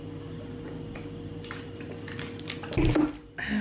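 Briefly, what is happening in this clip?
Eating and table-handling sounds over a steady low hum.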